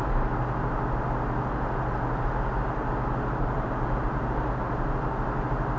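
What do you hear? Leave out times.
Inside a car on the motorway: steady tyre and road noise with a low engine hum.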